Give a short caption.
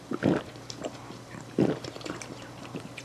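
A person gulping cola from a plastic bottle.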